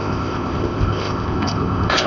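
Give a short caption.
Steady rushing wind over the microphone high up on a tower crane.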